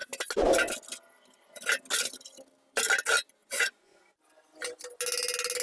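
Steel Honda CD 70 motorcycle fuel tank being handled, giving metal clinks and knocks, with one heavy thump just under half a second in. About four and a half seconds in, a steady, rapid metal scraping starts as a steel rod works inside the tank.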